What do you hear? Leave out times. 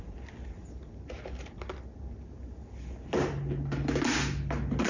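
Close-up kitchen handling sounds of cabbage wedges wrapped in paper towel being set into a plastic storage container: a few rustles and knocks.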